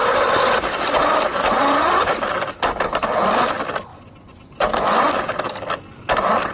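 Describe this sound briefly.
Remote-control car's electric motor and geared drivetrain whining as it drives over pavement, the whine rising and falling with speed.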